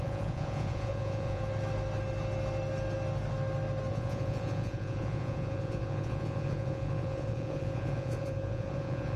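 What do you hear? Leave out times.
Tractor engine running steadily while it powers a crop sprayer applying insecticide against scale insects, a constant hum with a steady high-pitched tone above it.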